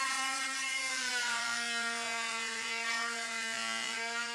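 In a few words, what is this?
oscillating multi-tool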